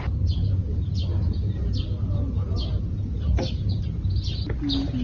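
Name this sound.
bird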